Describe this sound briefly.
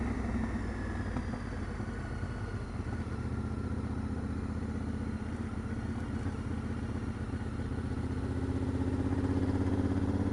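Honda Africa Twin parallel-twin motorcycle engine running on the road.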